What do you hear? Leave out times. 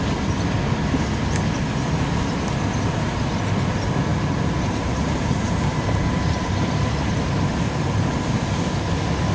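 Steady low rumble of a passing steam-turbine Great Lakes freighter, the Herbert C. Jackson, its machinery and propeller churning as the stern comes abeam. A faint steady whine runs through the rumble.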